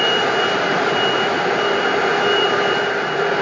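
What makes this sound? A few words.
machinery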